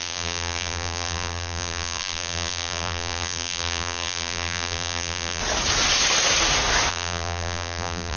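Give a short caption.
Long, stiff green leaves rustling and crackling as they are handled and pulled apart by hand.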